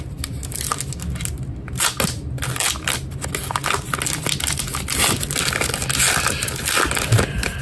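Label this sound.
card pack wrapper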